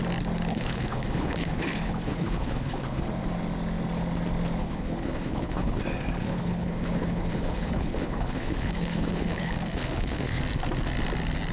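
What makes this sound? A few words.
boat motor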